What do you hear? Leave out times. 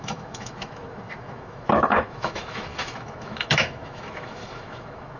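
Hand tool and metal parts clicking and clattering while the ignition coil of a Stihl HS45 hedge trimmer is fitted, mostly faint.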